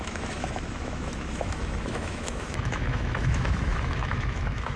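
Wind buffeting the microphone: a low, uneven rumble that gets louder about halfway through, with scattered faint clicks.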